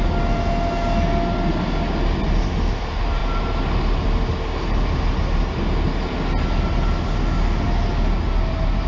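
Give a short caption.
A rake of Mark 3 passenger coaches rolling slowly past: a steady rumble of wheels on rail, with faint brief squeals now and then.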